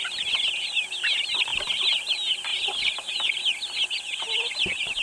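A large flock of chickens calling, with a dense, continuous chatter of many overlapping high-pitched peeps and a few lower clucks.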